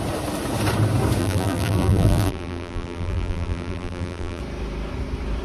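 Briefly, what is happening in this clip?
An electric cement mixer running, its drum churning noisily with uneven surges.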